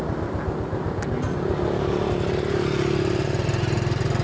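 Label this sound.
vehicle engine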